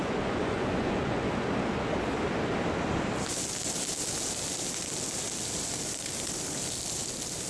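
Steady rushing of wind and surf. About three seconds in it gives way to meat sizzling and crackling on a griddle over a portable gas burner.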